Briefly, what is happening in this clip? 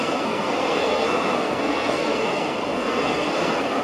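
An Irish Rail 29000 class diesel multiple unit passing through the level crossing.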